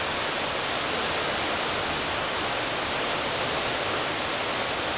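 Waterfall in a narrow rocky gorge, running high with extra water, making a steady, even, loud rush of falling water.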